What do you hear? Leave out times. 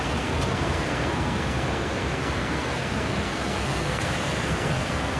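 Water rushing down a reservoir's stone spillway channel: a steady, even rushing hiss, with an uneven low rumble underneath.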